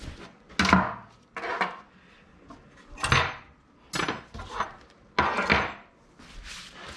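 Metal motorcycle fork parts and hand tools being handled and set down on a wooden workbench: about five separate clinks and knocks, then a soft rubbing sound near the end.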